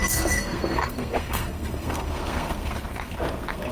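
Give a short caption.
Metal chopsticks clicking and clinking against metal plates and bowls during a meal.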